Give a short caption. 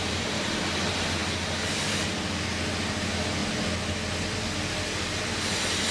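Traction elevator cab travelling through its shaft.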